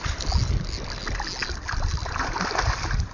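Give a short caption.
Water sloshing and splashing in the shallows as a hooked trout is worked toward the net, with wind gusting on the microphone.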